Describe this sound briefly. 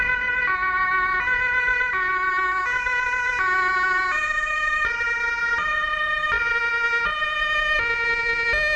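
Traffic noise and a vehicle engine.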